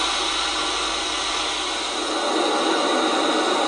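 Old portable TV's speaker hissing loudly with steady static, its volume turned all the way up and no station to receive: the set has powered up and its sound stage is working.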